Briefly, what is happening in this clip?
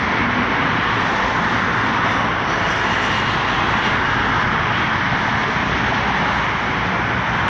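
Steady city road traffic.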